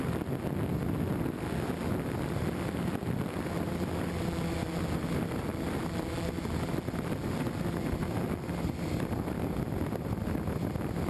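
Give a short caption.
Homemade quadcopter's electric motors and propellers running steadily in flight, close to an onboard GoPro, with wind noise on the microphone. The craft is running on a nearly exhausted LiPo battery.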